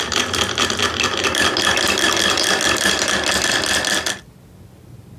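Glass marbles rolling one after another down a wooden wave-shaped marble-run track, a fast dense clatter of clicks and knocks as they bump through the dips and against each other. It stops suddenly about four and a half seconds in, leaving one faint click.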